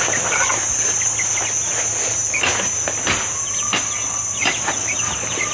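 Steady high-pitched insect drone over rural ambience, with four sharp clicks or snaps about two-thirds of a second apart in the middle, and a few faint bird chirps.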